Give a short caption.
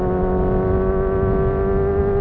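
Honda CBR600RR inline-four with a slip-on exhaust under way, its pitch rising and falling gently with the throttle and breaking off and stepping several times as it changes gear. Wind rush sits under the engine throughout.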